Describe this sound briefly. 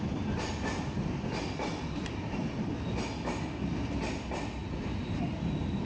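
An Indian Railways train with an electric locomotive rolling past along the platform: a steady rumble of wheels and coaches with the clatter of rail joints.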